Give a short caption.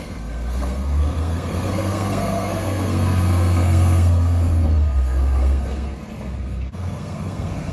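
Recycling garbage truck working its route.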